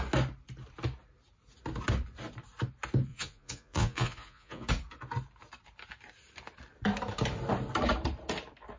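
Irregular clicks and taps of clear plastic cutting plates, a thin metal die and carton card being handled and stacked on a tabletop. Near the end the knocks come closer together with some scraping as the die-cutting machine is moved into place.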